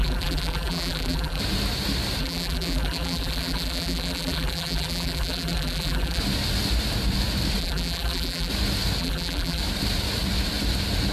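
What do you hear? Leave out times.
Heavy rain falling on a moving vehicle's roof and windscreen, heard from inside the cabin as a steady hiss over a low, even engine and tyre rumble.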